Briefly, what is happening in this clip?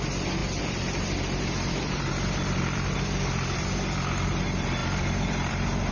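International 633 tractor's diesel engine running steadily at a constant speed, with the machinery it stands beside.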